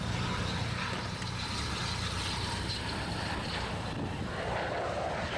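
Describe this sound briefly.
BAE Hawk T1 jet trainer on approach with its landing gear down, its Adour turbofan engine giving a steady high whine over a broad jet rumble.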